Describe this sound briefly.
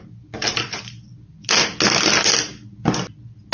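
Plastic pens tossed one after another onto a hard desk top, each landing with a short clatter. There are about eight.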